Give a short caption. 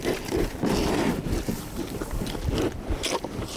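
Wagyu cattle biting into whole watermelons, the rinds crunching and cracking in irregular bites.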